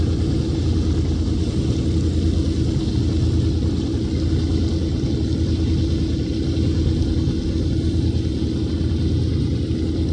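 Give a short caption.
Farmtrac 685 DT tractor's diesel engine running steadily under load as it pulls a slurry tanker that is spreading slurry through its splash plate, with a steady hiss over the engine. The sound fades slightly as the rig moves away.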